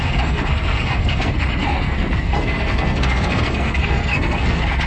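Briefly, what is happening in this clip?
Camouflage-painted safari jeep driving along a forest dirt track: a steady mix of engine, tyre and wind noise, heavy in the low end.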